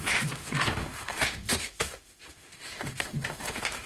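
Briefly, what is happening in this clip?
Paper being rubbed and scraped by hand in irregular strokes.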